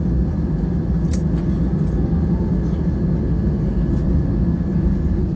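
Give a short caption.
Airbus A320 cabin noise while taxiing after landing: a steady low rumble of the engines and the wheels rolling on the taxiway.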